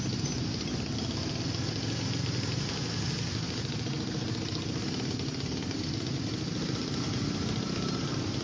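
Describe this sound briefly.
Scooter and motorcycle engines running in dense, slow-moving traffic, heard up close from the seat of a scooter.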